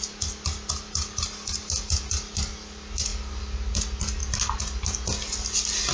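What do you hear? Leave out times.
Cotton swab dabbing dots of poster paint onto a sheet of paper lying on a wooden floor.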